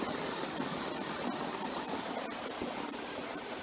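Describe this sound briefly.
LEGO model steam locomotive and tender, powered by two Power Functions M motors, running on plastic LEGO track: a steady whirring rattle of motors, gears and wheels with a faint high squeal.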